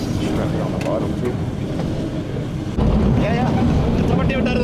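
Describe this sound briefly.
Engine of an open-sided ranch vehicle running as it drives along.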